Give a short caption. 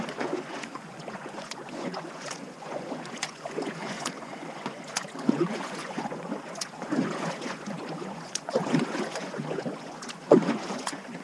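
Kayak paddle strokes in calm lake water.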